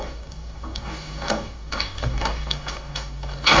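The metal internal chassis of an iMac G3 Rev. A sliding out of its plastic case, with scattered scrapes and clicks and a loud knock near the end.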